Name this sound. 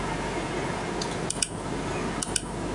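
computer mouse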